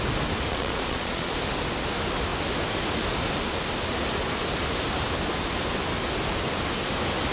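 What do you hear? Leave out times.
Steady, dense rush of a large waterfall pouring into its plunge pool, with the churning water of the pool below.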